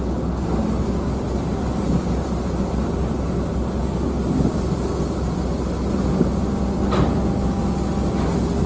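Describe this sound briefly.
Ferry engine running with a steady low hum, with water and wind noise, as the ferry draws in to the pier.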